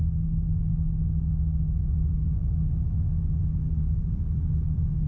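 Steady low drone of a loaded truck's engine heard inside the cab, running at constant speed on a downhill while the engine brake and retarder hold the truck at about 35 km/h, with road rumble underneath.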